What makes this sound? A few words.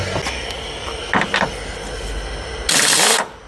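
power tool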